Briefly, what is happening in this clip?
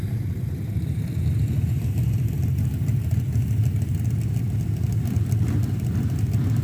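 Dirt-track stock cars racing, their engines running loud and steady under throttle as the pack circles the track.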